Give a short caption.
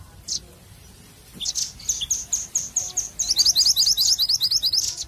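Bird-trapping lure recording of mantenan gunung (minivet) and red-billed rambatan (velvet-fronted nuthatch) calls.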